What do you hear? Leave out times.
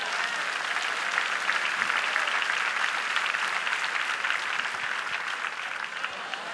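A large congregation applauding.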